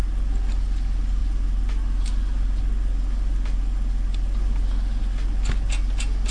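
Vehicle engine idling steadily, with light metallic clinks from trailer safety chains and coupler hardware being handled at the hitch, several of them near the end.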